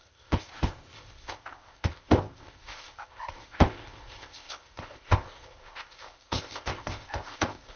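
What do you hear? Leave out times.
Boxing gloves punching a hanging heavy bag: a run of sharp thuds in quick, irregular combinations of two to four blows.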